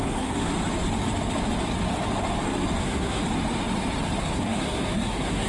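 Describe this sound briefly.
Airbus AS350 single-engine helicopter idling on the ground with its main rotor turning: a steady turbine whine under a constant rotor and engine rush.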